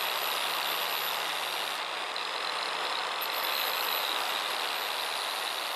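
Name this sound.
angle grinder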